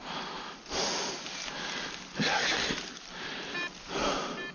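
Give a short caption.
Footsteps and the sweep of a metal detector coil rustling and crunching through dry fallen leaves, in irregular bursts with a few louder crunches.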